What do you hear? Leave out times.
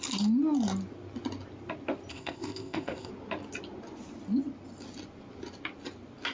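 Crunching and crackling of crispy fried chicken skin being bitten and chewed.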